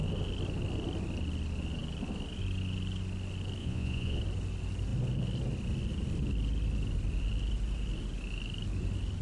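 Steady rhythmic animal chirping, about two short rising chirps a second, over a low rumbling drone, like a night-time chorus of frogs or insects.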